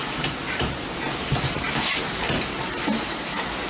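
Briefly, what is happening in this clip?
Light, irregular clicks and knocks from a small telescope's equatorial mount and tube being handled, metal and plastic parts tapping and shifting.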